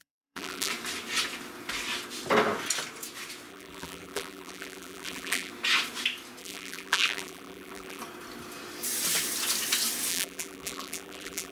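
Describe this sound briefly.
Kitchen knife shredding white cabbage on a wooden cutting board: a long run of irregular crisp cuts and taps of the blade on the board.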